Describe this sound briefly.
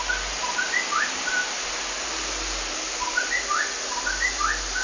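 A songbird singing short repeated phrases of quick rising and falling chirps.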